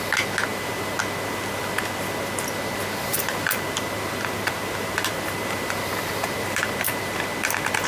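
Irregular light clicks and ticks of a small precision screwdriver working tiny screws out of the plastic back shell of a Samsung smart TV remote, with the plastic casing handled between turns. The clicks come singly and in short quick clusters, the loudest about three and a half seconds in.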